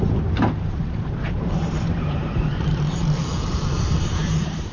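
Outboard motor running steadily while the boat moves, with the rush of wind and water spray over it.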